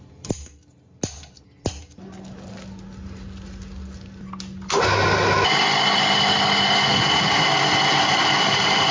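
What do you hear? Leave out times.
A drill press running a twist bit through a forged steel disc, cutting steadily with a constant high motor whine as the bit chews out curled steel swarf.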